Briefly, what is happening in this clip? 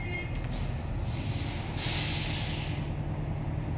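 Heavy diesel truck engine running at low speed as a container truck moves slowly into place.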